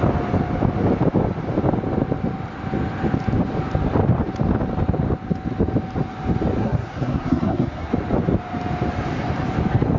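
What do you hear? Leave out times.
Golf cart riding along with a steady whine over a constant rattle of knocks and bumps.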